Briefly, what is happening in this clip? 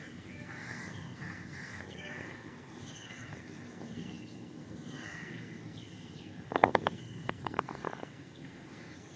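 Crows cawing again and again, with smaller birds chirping high and short.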